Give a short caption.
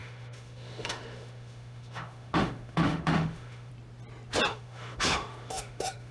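Hands rubbing and scraping over an aluminum pot and a sheet-metal tray in short strokes.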